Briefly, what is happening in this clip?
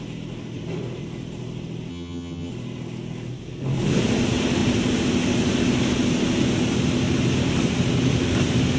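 Automatic car wash heard from inside the car: a steady hum of the wash machinery.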